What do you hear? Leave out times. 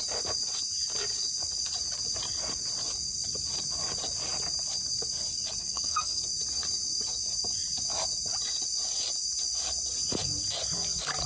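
A steady high-pitched insect chorus.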